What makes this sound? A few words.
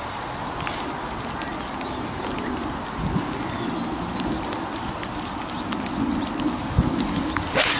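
golf club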